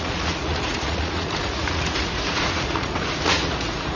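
Plastic poly mailer bag crinkling and rustling as hands open it, with one louder crackle near the end.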